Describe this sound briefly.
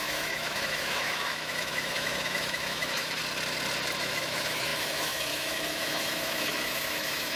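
Turbo swing-blade portable sawmill running steadily, its small engine driving the circular blade as it saws along a log.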